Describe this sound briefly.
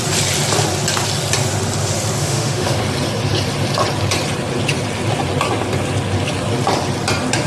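Sliced mushrooms and vegetables sizzling as they stir-fry in a stainless steel pan, with a metal spoon scraping and clicking against the pan as it stirs them.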